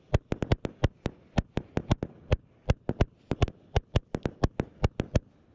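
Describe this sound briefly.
Astroboy Fireworks Dempsey Roll, an 81-shot 1.3G salute cake, firing.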